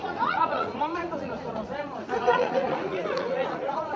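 Several people talking at once, voices overlapping and unclear.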